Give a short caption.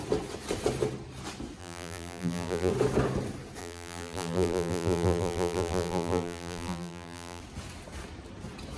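Bubble wrap and plastic packaging rustling and crinkling as a parcel is unwrapped and turned over by hand.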